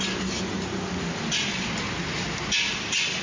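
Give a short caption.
A steady low motor hum with several sharp metallic clanks at irregular intervals.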